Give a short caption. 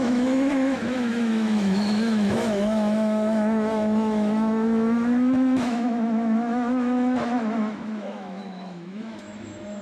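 Renault Clio rally car engine at full throttle through a corner, its pitch climbing and dipping with the throttle and gear changes, with a couple of sharp cracks.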